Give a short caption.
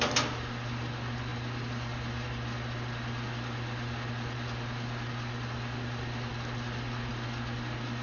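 Bluerock Stripinator Model 945 wire stripping machine running steadily, its 3 HP single-phase motor driving the belts, gears and cutter rollers with a low, even hum.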